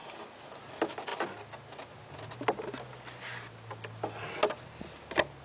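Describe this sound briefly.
Irregular light clicks and knocks of hands working around the engine's cooling fan and fan clutch, clustered in bursts with quiet gaps between them.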